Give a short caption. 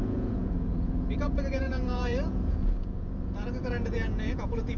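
Mitsubishi Pajero's engine heard from inside the cabin.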